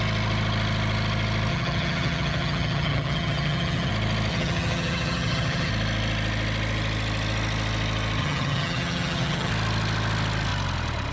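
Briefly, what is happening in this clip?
Fiat crawler tractor's four-cylinder diesel engine idling.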